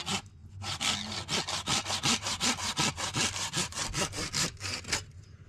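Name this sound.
saw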